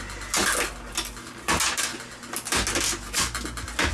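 A series of sharp clicks and scrapes, about five in four seconds, as stuck LED backlight strips are pried loose from the TV's metal back panel.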